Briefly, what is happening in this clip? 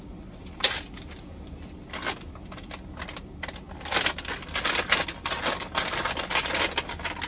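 Plastic bags rustling and crinkling as laundry is packed, in two busy spells, with several sharp knocks and clicks.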